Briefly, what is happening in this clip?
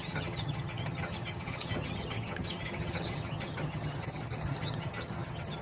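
Small birds chirping in the background, many short high chirps scattered throughout, over a faint steady low hum and light rustling from the camera being handled.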